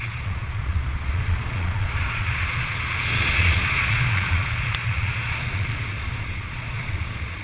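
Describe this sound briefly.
Wind rushing over the camera microphone under an open ram-air parachute canopy.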